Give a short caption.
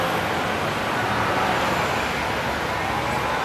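Outdoor city street noise: a steady hum of traffic with people's voices faintly mixed in.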